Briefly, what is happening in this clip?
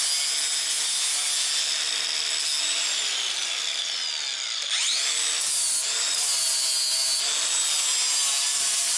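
Metabo cordless angle grinder with a flap disc grinding the steel edge of an anvil, smoothing and rounding off chips: a steady motor whine over the hiss of abrasive on steel.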